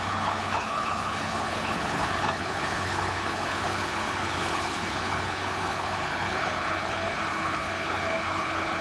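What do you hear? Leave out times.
Large crawler excavators, a Komatsu PC450 and a CAT 330C, running steadily while working gravel, their diesel engines and hydraulics giving a continuous mechanical noise with several steady tones in it.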